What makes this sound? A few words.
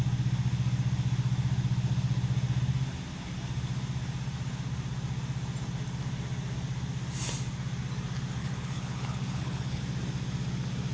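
engine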